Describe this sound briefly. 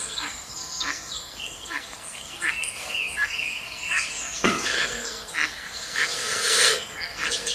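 Birds singing and calling continuously, with honking calls among them, and a single sharp click late on.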